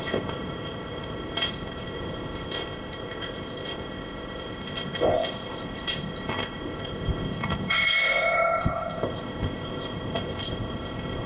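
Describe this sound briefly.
Eating a seafood boil by hand: scattered clicks, cracks and soft squishes of crab and shrimp shells being broken and picked, over a steady low hum.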